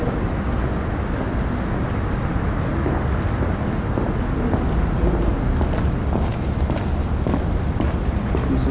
Tkalski prehod, Gosposka ulica, Maribor, Slovenia - corners for one minute
one minute for this corner: Tkalski prehod and Gosposka ulica